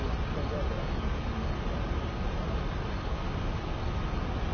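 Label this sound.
car door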